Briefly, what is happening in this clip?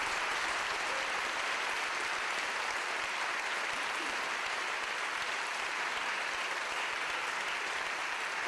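Audience applauding, loud and steady, a long unbroken round of clapping from a large hall full of people.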